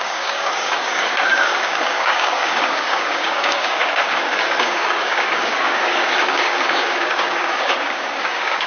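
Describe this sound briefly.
Model train running along the track.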